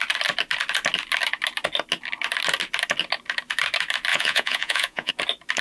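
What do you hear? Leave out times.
Mechanical keyboard with Gazzew U4T 65g tactile switches, SA-profile double-shot ABS keycaps, an FR4 plate and an aluminium case, typed on fast: a dense run of keystroke clacks.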